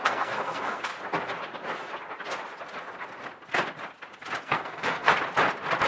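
Large plastic dust-collector bag crinkling and rustling as it is handled and pulled into place, an uneven crackle with louder rustles about four seconds in and again near the end.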